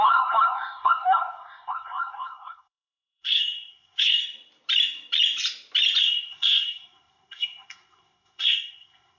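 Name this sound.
zebra, budgerigar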